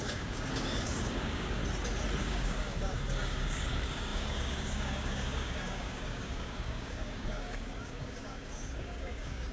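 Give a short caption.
City street traffic.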